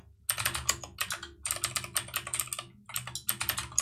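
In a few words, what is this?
keyboard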